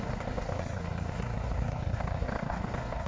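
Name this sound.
helicopter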